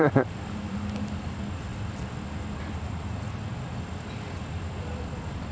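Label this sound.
voice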